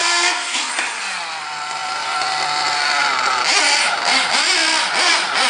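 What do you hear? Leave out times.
Nitro glow-fuel engine of a 1/8-scale RC buggy running, revving up and down with the throttle.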